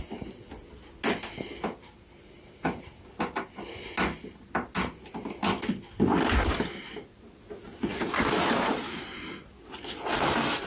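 Hands handling and rubbing the plastic casing of a Cooper&Hunter dehumidifier: scattered light clicks and knocks, with a few short stretches of rubbing and rustling in the second half.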